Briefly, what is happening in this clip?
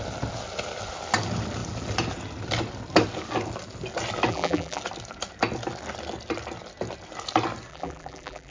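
Wooden spatula stirring and scraping through frying mutton and onions in an aluminium pressure cooker, with irregular knocks against the pot over a sizzle that comes and goes.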